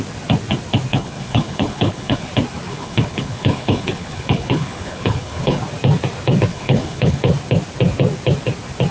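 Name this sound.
stylus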